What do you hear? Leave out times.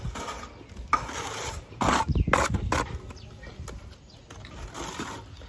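Steel plastering trowels scraping and smoothing wet cement render onto a brick wall, irregular scrapes with occasional taps as mortar is scooped from the pans.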